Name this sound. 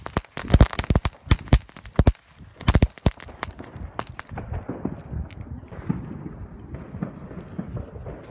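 fireworks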